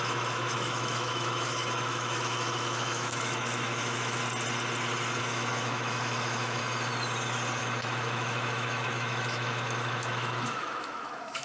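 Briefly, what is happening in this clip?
Metal lathe running with a steady motor and spindle hum while edges are broken and the part is cut off.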